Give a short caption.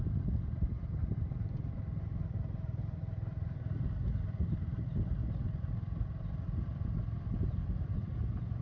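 Motorcycle being ridden, its engine running steadily under a dense rumble of road and wind noise.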